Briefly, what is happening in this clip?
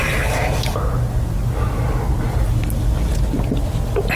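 Sipping from a travel mug, heard as two stretches of slurping and swallowing, over a steady low hum inside a car.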